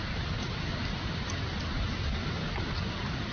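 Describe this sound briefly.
American red squirrel chewing corn kernels: a few faint, sparse crunching clicks over a steady low background rumble.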